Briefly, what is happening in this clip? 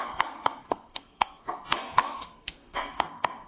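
Fresh turmeric being chopped.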